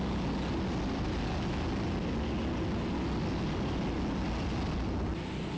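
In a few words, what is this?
go-kart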